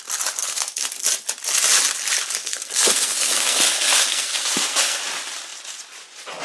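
Plastic wrapping crinkling and crackling as it is pulled and crumpled off a board game box. The crackling is densest in the middle and thins out near the end.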